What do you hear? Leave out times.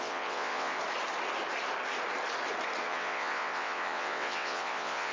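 A roomful of people applauding: many hands clapping together in a steady, dense patter.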